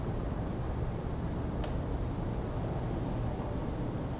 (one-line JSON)
{"title": "Lyndale, Minneapolis, MN, USA - cicada arriving flights minneapolis", "date": "2019-09-02 10:18:00", "description": "cicada arriving flights summer Minneapolis 20190902", "latitude": "44.94", "longitude": "-93.29", "altitude": "266", "timezone": "America/Chicago"}